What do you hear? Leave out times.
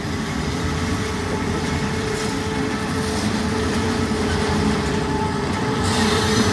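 Freight train of autorack cars rolling past with a steady rumble of steel wheels on rail.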